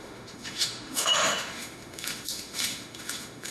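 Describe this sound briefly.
Knife cutting and scraping at the seal on the neck of a glass hot sauce bottle: a string of small clicks and scrapes.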